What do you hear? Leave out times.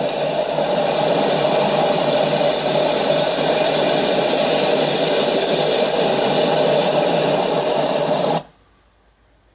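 Steady rushing noise of fast river water and waves, played back through computer speakers.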